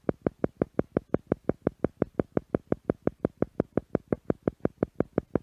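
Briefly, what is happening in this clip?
Theta meditation sound.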